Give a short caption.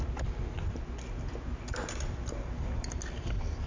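White plastic spoon scraping and clicking against a small glass bowl as food is scooped out, with a few sharp clicks. Chewing and mouth sounds from eating run alongside.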